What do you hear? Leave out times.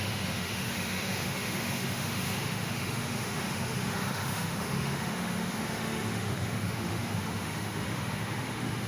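Steady low rumble of road traffic.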